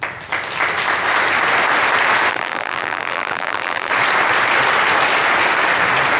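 Audience applauding. It starts about half a second in after a brief quiet and eases off slightly near the end.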